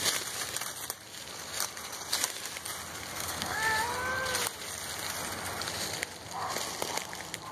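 A cat gives one drawn-out yowl about three and a half seconds in, rising and then falling, with a fainter call near the end: the territorial caterwaul of a tomcat squaring off with another. Dry leaf litter crackles and rustles underfoot.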